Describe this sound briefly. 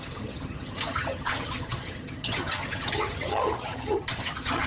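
Water running from a kitchen tap into a stainless steel sink while a baby sitting in it slaps and splashes the water with its hands.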